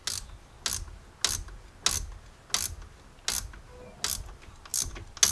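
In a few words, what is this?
ratchet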